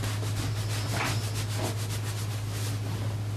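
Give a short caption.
A cloth towel rubbed over a person's hair in soft, irregular strokes, over a low steady hum.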